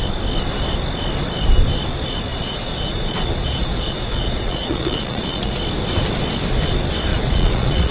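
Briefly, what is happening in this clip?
Crickets chirping in a steady, evenly pulsing high trill, with a few low rumbles swelling up underneath.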